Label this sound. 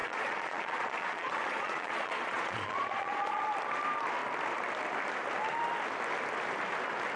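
applause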